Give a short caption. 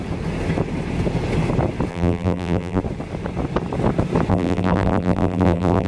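A vehicle's engine drones steadily under wind rushing over the microphone.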